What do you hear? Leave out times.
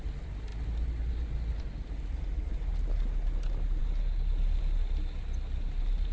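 Steady low rumble inside a moving car's cabin in a heavy rain and wind storm: road and wind noise.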